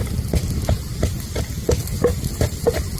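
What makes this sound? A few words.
mortar and pestle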